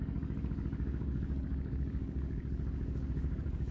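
A small engine running steadily at a constant speed, with an even throb.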